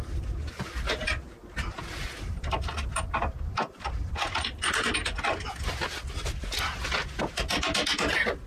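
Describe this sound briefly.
Hand tools working stuck bolts on a Massey Ferguson TO-35's front bolster: an irregular run of wrench clicks and clinks of metal, with short quick clusters of clicks now and then.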